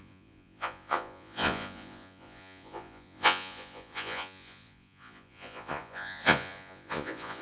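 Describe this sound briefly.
About six sharp metal knocks and clinks, spread irregularly.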